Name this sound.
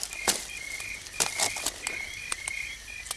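cricket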